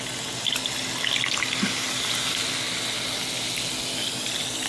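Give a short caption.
Fresca soda poured from a can into a tall glass packed with ice: a steady pouring and fizzing hiss.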